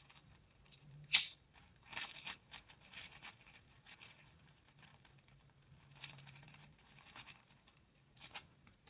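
Incense charcoal held in a lighter flame, sparking and sizzling in irregular crackly bursts as it catches light. There is a sharp snap about one and a half seconds in. The sizzling is the sign that the coal is lit and ready.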